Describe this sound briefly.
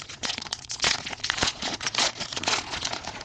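Foil trading card pack wrapper being twisted, torn open and crinkled by hand: a dense run of irregular sharp crackles.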